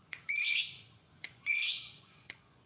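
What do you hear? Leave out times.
A lovebird calling.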